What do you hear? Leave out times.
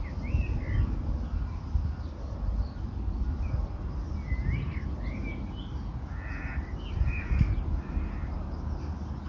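A flock of birds calling outdoors.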